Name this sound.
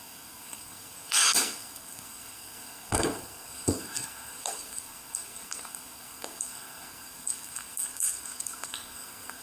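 plastic bottle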